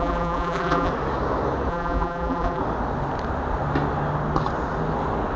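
Steady city street traffic noise, with a few faint clicks.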